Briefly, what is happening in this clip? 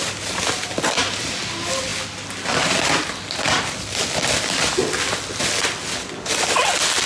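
Black plastic parcel wrapping being cut and torn off a cardboard box: a run of sharp crinkles and crackles.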